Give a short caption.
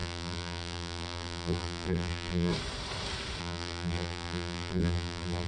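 Wooden spatula scraping and knocking against a cast iron skillet as eggs are broken up and scrambled, over a steady sizzle of eggs frying in hot oil.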